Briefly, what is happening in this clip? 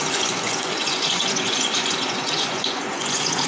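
Water poured in a steady stream from a container into a pressure-cooker pot of chicken masala gravy, splashing into the liquid.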